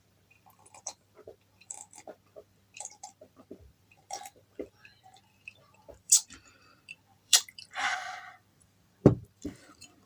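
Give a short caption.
Close-miked drinking and mouth sounds: swallows and small wet clicks and smacks.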